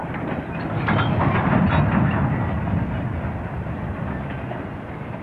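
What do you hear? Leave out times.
Class 58 diesel locomotive hauling a train of MGR coal hopper wagons through the yard: steady rumble of the engine and wagons, with wheels clicking over rail joints.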